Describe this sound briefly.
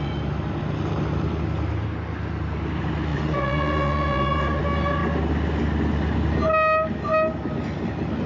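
Two TCDD DE 24000-class diesel-electric locomotives hauling a freight train pass close by, their engines running loud.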